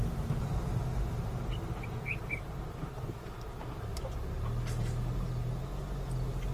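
Car driving at low speed: a steady low engine and road rumble. The engine hum firms up about halfway through. A few faint short chirps come around one and a half to two and a half seconds in.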